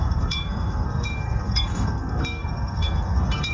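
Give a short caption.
High chime-like ringing notes struck at irregular intervals, over a steady low rumble.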